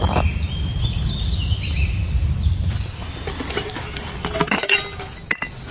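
Metal clinks of a camping kettle's lid being lifted off and set down, a couple of sharp clicks near the end with the loudest just before the end.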